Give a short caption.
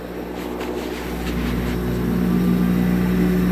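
A steady low mechanical hum over a deep rumble.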